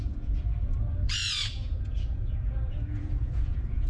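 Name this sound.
bird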